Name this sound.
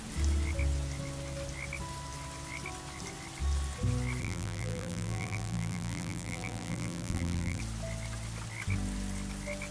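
frog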